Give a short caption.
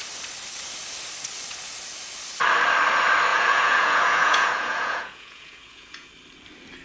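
Gas canister stove burner heating a pot of water.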